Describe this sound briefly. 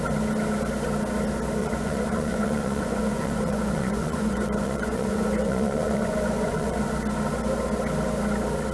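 Motor cruiser's engine running steadily at slow speed, an even, unchanging hum.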